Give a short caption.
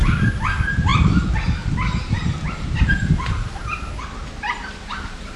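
An animal yelping.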